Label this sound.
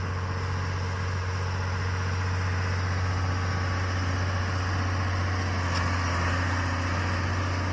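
excavator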